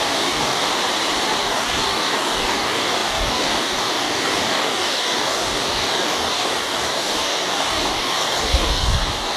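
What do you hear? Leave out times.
Steady rushing roar of the Jana waterfall's falling water.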